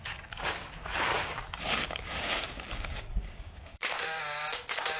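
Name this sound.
footsteps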